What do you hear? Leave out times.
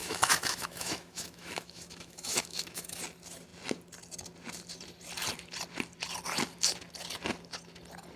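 Blended Wawa ice being bitten and chewed close to the microphone: dense runs of crisp crunches.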